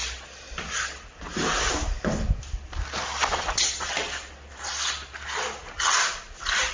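Rubber grout float scraping and rubbing grout across floor tiles in repeated short strokes, about two a second, with a couple of sharper clicks near the middle as the float catches on tile edges.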